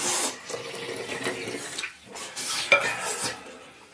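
Close-up eating sounds: wet slurping, sucking and chewing as pork rib meat is bitten and sucked off the bone over a bowl of soup, with a sharp click of chopsticks or lips about three seconds in.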